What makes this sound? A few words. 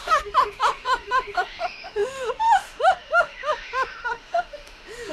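laughter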